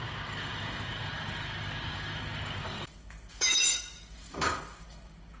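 Debris grapple truck's engine and boom hydraulics running steadily while it loads debris. About three seconds in it gives way to a loud ringing metal scrape on a concrete floor, with a shorter one a second later.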